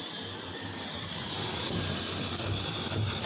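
Light, irregular knocks and scrapes from about halfway in, over a steady faint hiss and low hum, as a copper blowtorch is handled and set down against a clamped bandsaw blade.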